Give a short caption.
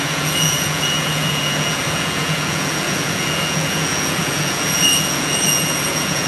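Motorized treadmill running with a longboard's urethane wheels rolling on its moving belt: a steady hum with high thin squeals coming and going.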